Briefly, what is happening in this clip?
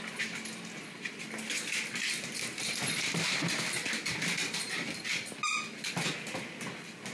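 Shiba Inus playing tug of war, making dog play noises.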